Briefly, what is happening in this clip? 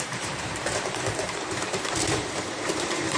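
Two model Pacific steam locomotives running on a model railway, their electric motors humming and their wheels rumbling on the track.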